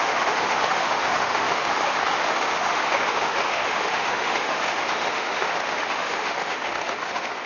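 Large seated audience applauding, a dense steady clapping that slowly dies down toward the end.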